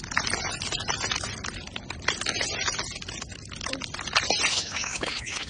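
Thin ice cracking under a boot's weight: a dense, irregular run of sharp snaps and crackles as cracks spread outward from the foot.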